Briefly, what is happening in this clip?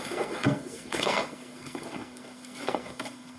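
Packaging being unwrapped by hand.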